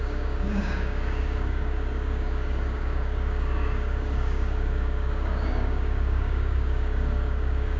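A steady low mechanical hum with a faint, thin, steady tone above it.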